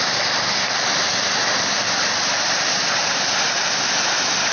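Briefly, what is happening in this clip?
Water rushing and splashing over rocks in a shallow stream.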